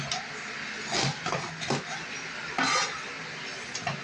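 Chef's knife cutting a bell pepper on a plastic cutting board: a handful of separate sharp knife strikes on the board, with a longer, louder scrape of the blade across the board a little under three seconds in.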